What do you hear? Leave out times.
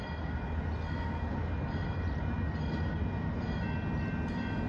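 Diesel locomotive of a passenger train approaching slowly, its engine making a steady low hum that shifts in pitch a couple of times, with a faint steady high whine above it.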